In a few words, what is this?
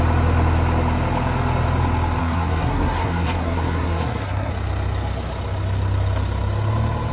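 backhoe loader engine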